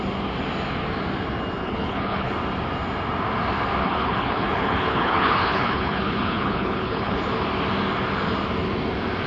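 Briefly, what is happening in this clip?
Jet engines of a Boeing 767-300 freighter coming in to land, a steady rush with a faint whine.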